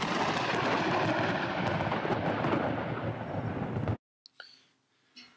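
Thunderstorm: a loud, continuous rumble of thunder with rain that cuts off abruptly about three and a half seconds in, followed by a few faint knocks.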